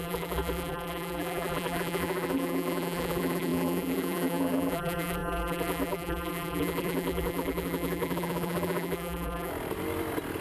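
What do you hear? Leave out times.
Dirt bike engine running as it is ridden along a rough trail, its pitch rising and falling as the throttle is worked, heard from the rider's helmet camera.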